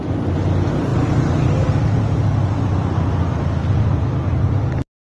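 Steady low rumbling outdoor background noise that cuts off abruptly about four and a half seconds in.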